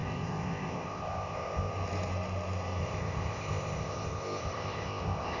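Kubota combine harvester's diesel engine running under load as the machine strains to pull itself out of deep mud; its steady drone changes note about half a second in.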